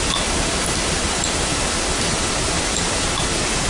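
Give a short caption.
A few faint, scattered computer mouse clicks over a steady background hiss.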